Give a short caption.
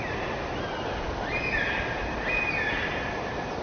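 Yellow-tailed black cockatoos squealing.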